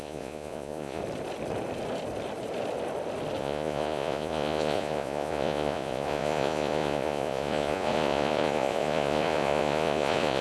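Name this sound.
bicycle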